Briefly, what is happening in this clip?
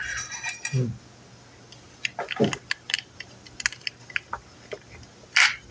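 Scattered light clicks, taps and knocks of a toy train's plastic body shell and chassis being handled and fitted together.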